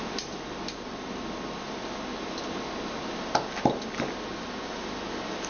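Small metallic clicks and taps as the video card's metal bracket and its locking screw are fiddled into place against the computer case's slot rail, over a steady hiss. The loudest few knocks come about four seconds in.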